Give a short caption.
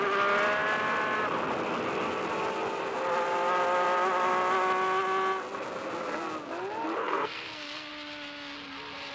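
Formula 1 race car engines from the early-to-late 1980s, heard onboard, accelerating hard. The pitch climbs through each gear and breaks off at each upshift in a string of short spliced clips.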